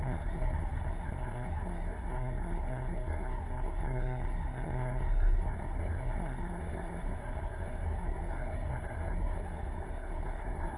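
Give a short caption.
Steady engine and tyre noise of a moving car, heard from inside the cabin, with two faint knocks along the way.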